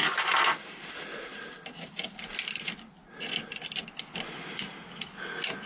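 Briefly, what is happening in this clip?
Metal hand tools clicking and clinking on a motorcycle fork's top cap as the fork leg is screwed together and tightened.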